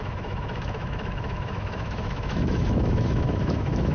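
Steady low rumble of an idling boat engine mixed with wind on the microphone, with a thin steady whine over it; the rumble swells for about a second past the middle.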